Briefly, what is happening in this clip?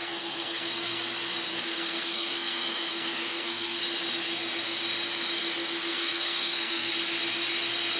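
Angle grinder with a dust shroud running without a break as it grinds thinset mortar off a concrete floor: a steady high grinding hiss over a constant motor hum.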